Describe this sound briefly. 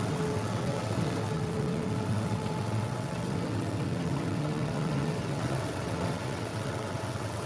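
Heavy diesel engines of loaded six-wheel dump trucks and a CAT excavator running.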